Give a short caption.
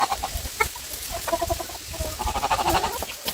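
Chickens clucking: repeated short runs of quick clucks, one after another, with a few light clicks among them.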